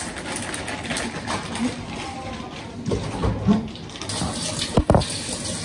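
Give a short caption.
Kitchen food-prep handling noises over a steady hiss: small knocks and clicks.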